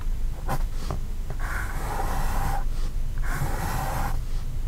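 Pencil scratching on a book page while underlining lines of text: a short stroke, then two longer strokes of about a second each, faint.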